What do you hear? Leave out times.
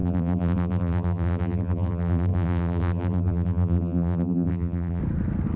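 Dirt bike engine revving.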